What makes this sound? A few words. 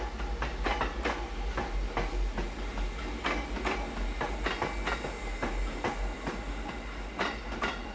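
commuter train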